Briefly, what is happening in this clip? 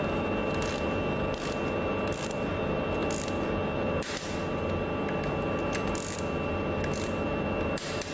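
Irregular metallic clicks and short scraping strokes from a hand tool working on the steel drive shaft of a progressive cavity pump, over a steady background hum with a high whine.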